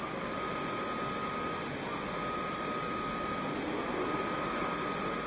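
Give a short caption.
Stretch-forming press at work forming a sheet-metal aircraft part over a die.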